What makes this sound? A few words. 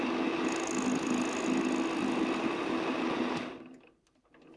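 power tool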